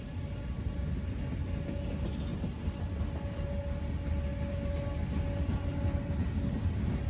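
CSX freight train rolling past: a steady low rumble of wheels on rails that grows louder toward the end. A thin steady tone runs over it and fades out about six seconds in.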